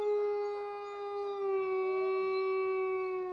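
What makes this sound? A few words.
howl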